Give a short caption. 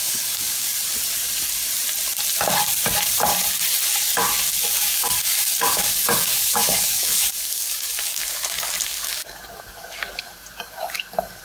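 Shrimp sizzling in hot olive oil in a nonstick pan while a wooden spatula stirs, scraping and knocking against the pan.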